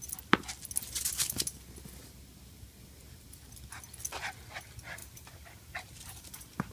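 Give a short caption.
Small dog moving about on a lawn: faint scattered clicks and rustles.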